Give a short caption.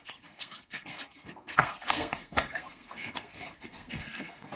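Close-miked eating: a man chewing and slurping spoonfuls of rice, frozen tofu and dried chillies in broth, with many wet mouth clicks.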